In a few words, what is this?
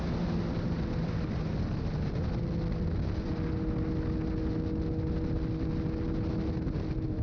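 motorcycle engine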